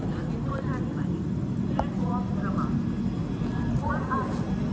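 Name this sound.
train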